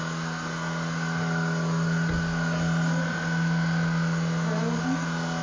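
Vacuum cleaner running, its motor humming at a steady pitch just after spinning up.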